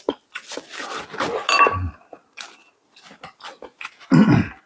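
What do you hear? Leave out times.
Close-miked eating sounds: chewing and wet mouth clicks as a person eats.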